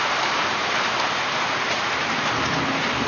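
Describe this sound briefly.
Steady heavy rain falling on a roof.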